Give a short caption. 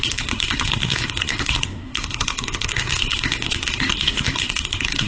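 Fast, continuous typing on an Omnitype Bauer Lite custom mechanical keyboard with stock Cherry MX2A Black linear switches, a polycarbonate plate in an isolation mount, and GMK keycaps: a dense run of keystroke clacks. It breaks off in brief pauses a few times.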